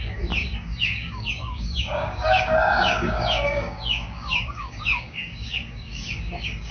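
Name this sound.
bird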